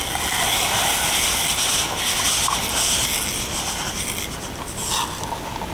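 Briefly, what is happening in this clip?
Silicone spatula stirring a runny banana, oil and soy milk mixture in a glass bowl: scattered light clicks and taps against the glass.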